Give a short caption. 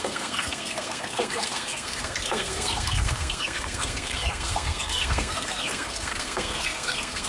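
Birds chirping in quick, short, falling chirps.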